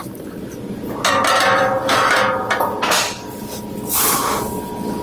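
Stainless steel handrail tube knocking and scraping against a steel spiral staircase as it is fitted, with a metallic ringing about half a second in that lasts a second and a half, and a brief scrape near the end.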